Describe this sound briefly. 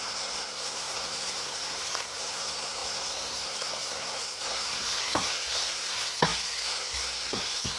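Minced beef and onions sizzling in a frying pan.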